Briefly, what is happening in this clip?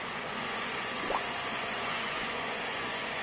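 Steady, loud rushing noise from the equipment cleaning a dismantled air conditioner.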